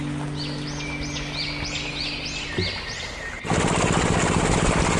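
Small birds chirping in repeated rising-and-falling calls over a steady low tone that fades out about two and a half seconds in. About three and a half seconds in, a loud small engine cuts in suddenly and runs steadily with a fast, even pulsing.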